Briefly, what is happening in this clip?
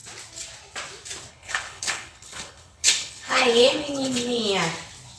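Footfalls and sharp slaps on a concrete floor from a person in flip-flops and a dog moving over the course.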